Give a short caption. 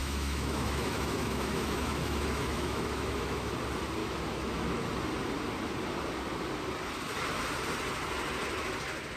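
WashTec SoftCare² Pro rollover car wash in its shampoo wash stage: a steady hiss and splash of water spraying onto the car.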